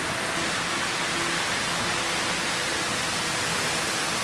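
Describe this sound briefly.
Steady rush of a large stone fountain, water spilling continuously over its tiered basins.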